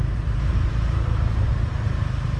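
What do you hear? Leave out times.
A motorbike running while being ridden, with a steady low rumble of road and wind.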